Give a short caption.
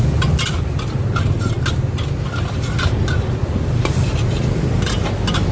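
A metal spatula scraping and clanking against a steel wok as greens and wide flat rice noodles are stir-fried and sizzle in the hot oil.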